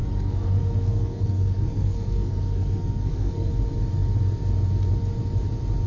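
Airliner cabin noise in flight: a steady, loud deep rumble of the engines and airflow, with a constant mid-pitched hum over it.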